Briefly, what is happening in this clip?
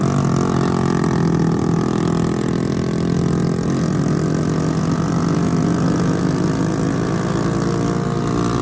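Motorcycle engine running as the bike rides along.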